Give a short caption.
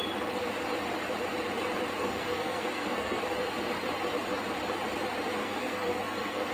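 Water in a steel pot heating up to the boil on a stove: a steady rumbling hiss as bubbles form and collapse.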